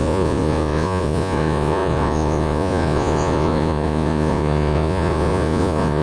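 Ferry boat's engine running steadily, a low drone under the rush of water along the hull.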